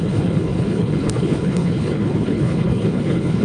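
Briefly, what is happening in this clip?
Steady airliner cabin noise inside a Boeing 777-200ER: a low, even roar from its Rolls-Royce Trent 800 engines and the airflow, with faint steady whining tones above it.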